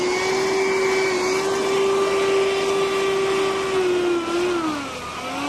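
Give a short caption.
Hino ZY truck's diesel engine working hard under load as it pushes through deep floodwater.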